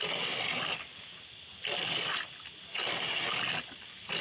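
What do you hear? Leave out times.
Cow being milked by hand into a plastic bucket partly full of milk.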